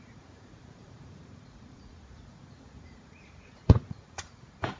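Three dull thuds about three and a half seconds in: a loud, low first one, then two lighter ones about half a second apart.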